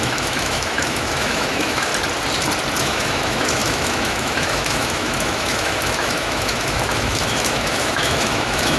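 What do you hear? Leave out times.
Steady rain falling, with many individual drops ticking sharply on a hard surface.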